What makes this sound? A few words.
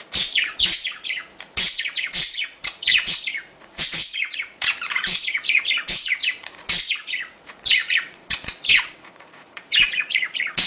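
budgie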